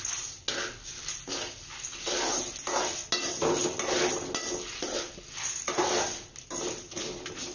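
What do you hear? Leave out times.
Steel spoon scraping and stirring dry-roasted black urad dal, red chillies and curry leaves around an aluminium kadai, in repeated strokes.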